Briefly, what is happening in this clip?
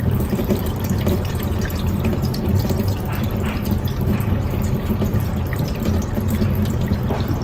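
Wash water draining from a portable mini washing machine's drain outlet, pouring in a steady stream into a stainless steel kitchen sink.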